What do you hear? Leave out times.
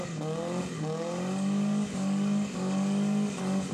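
Nissan 240SX engine run at high revs during a burnout, its rear tyres spinning.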